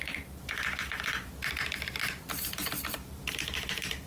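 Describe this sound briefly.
Fast, steady typing on a mechanical keyboard: lubed, broken-in Novelkeys Cream linear switches with Novelkeys Cherry Blossom keycaps, in a KBDFans KBD8X MKII with a brass o-ring top-mount plate and an aluminium case.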